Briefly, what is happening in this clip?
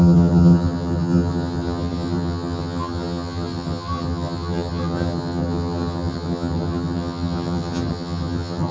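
Steady heavy rain falling on the street and porch during a thunderstorm.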